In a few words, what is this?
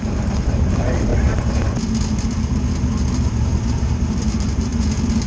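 race car engine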